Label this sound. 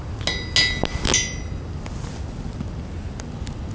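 fishing tackle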